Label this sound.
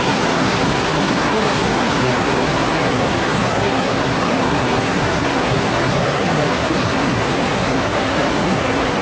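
ambient noise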